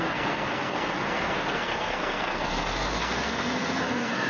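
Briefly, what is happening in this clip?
Wheel loader's diesel engine running under load as it works, its pitch rising and falling.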